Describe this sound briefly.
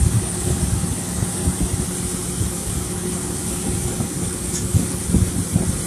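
John Deere S770 combine running with its unloading auger pouring soybeans into a truck's grain box: a steady mechanical hum, with gusts of wind buffeting the microphone.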